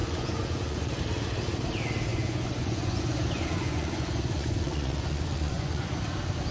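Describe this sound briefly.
Steady low outdoor rumble, with short, high, falling chirps several times.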